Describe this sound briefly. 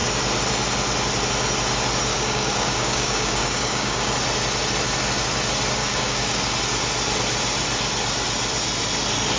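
Engine of a Timberking B-20 portable bandsaw mill running steadily with a constant high hiss.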